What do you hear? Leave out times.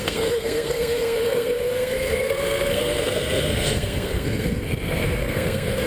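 Electric go-kart's motor whining while driving at speed, its pitch wavering up and down as the kart speeds up and slows, over a loud, rough rush of tyre and chassis noise.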